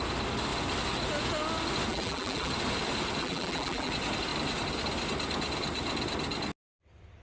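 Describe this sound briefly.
Motorised paddy thresher running at full speed as bundles of harvested rice are fed into its drum: a loud, steady machine din with a low hum.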